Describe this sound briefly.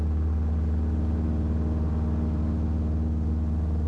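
Steady aircraft engine drone, a low even hum.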